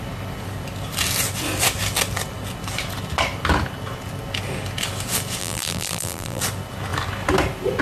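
Knife cutting small red onions by hand: a string of faint, irregular snips and clicks as the blade goes through, with pieces dropping into a plastic chopper bowl.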